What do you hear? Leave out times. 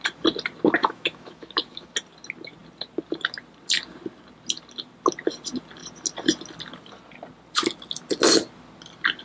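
Close-miked chewing and wet mouth sounds of someone eating a saucy seafood boil: irregular sticky smacks and lip clicks with no talking.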